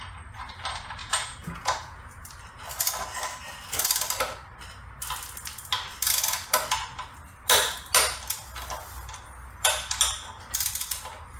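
Socket ratchet wrench turning the front axle nut of a motorcycle, its pawl clicking in repeated short runs as the handle is swung back and forth.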